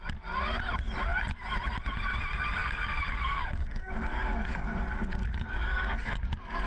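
Radio-controlled rock crawler's electric motor and gear drive whining, the pitch rising and falling with the throttle and holding steady for a while, over a heavy low rumble.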